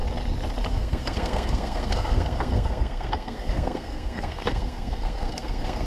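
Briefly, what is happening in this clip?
Full-suspension mountain bike descending fast on a dirt trail: tyres running over dirt and stones, with frequent rattles and knocks from the bike over bumps. Wind buffets the microphone throughout as a steady low rumble.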